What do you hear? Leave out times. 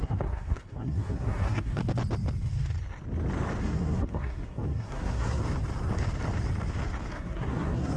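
Wind buffeting an action camera's microphone as a skier runs fast down a groomed piste, with the hiss of skis sliding on the snow. The rumble dips briefly a few times.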